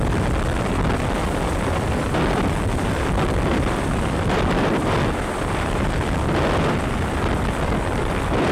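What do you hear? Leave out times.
Loud, steady wind rush over a phone's microphone on a moving motorcycle, with the motorcycle running underneath.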